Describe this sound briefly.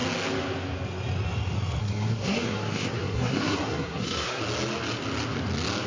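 Monster truck engine running hard under throttle.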